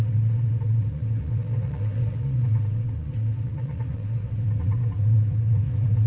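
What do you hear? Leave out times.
Steady low drone of an NY Waterway ferry's engines, heard from on board the vessel.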